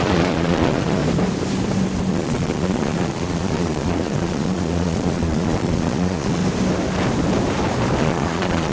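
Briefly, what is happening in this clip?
Jet ski engine running steadily under way, its tone shifting slightly with the throttle, with wind buffeting the microphone and water hissing and splashing against the hull.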